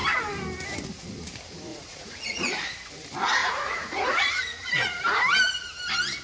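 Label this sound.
baboon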